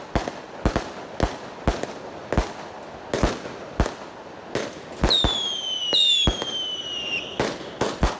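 Aerial fireworks bursting in a run of sharp bangs, about one or two a second, with two falling whistles from whistling fireworks about four and a half and five and a half seconds in.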